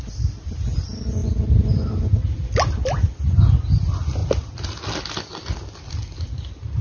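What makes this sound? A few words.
handling noise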